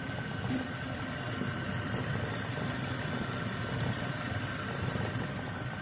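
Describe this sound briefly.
Electric bilona churn, a small electric motor mounted on a clay pot, running steadily as it spins the churning shaft in curd to make butter.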